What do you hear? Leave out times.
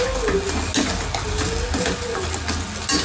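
A steel spoon stirring and scraping fried cauliflower florets in a steel kadai, clinking against the pan again and again over a steady sizzle of frying.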